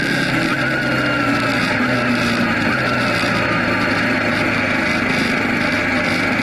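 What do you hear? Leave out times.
Bajaj Pulsar 200NS single-cylinder motorcycle engine under way, its revs climbing and dropping again and again through the gears, over a steady rush of wind noise.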